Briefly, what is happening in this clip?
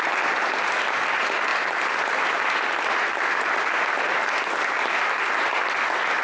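Audience applauding, starting suddenly and holding at a steady, even level.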